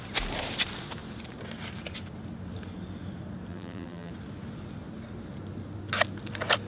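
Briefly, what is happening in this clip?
Brief clicks and knocks from a plastic tip-up being handled and reset over an ice hole.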